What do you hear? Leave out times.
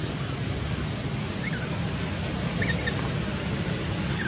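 Steady low outdoor rumble.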